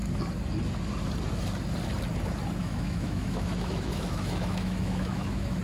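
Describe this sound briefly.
Steady low drone of a boat engine running out on the water, mixed with wind noise on the microphone and water sounds.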